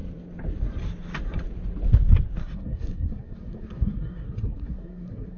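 Wind buffeting the microphone, strongest about halfway through, with scattered clicks and rustles from a tortilla fish wrap being handled, over a steady low hum.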